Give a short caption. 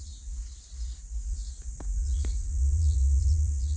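Outdoor ambience.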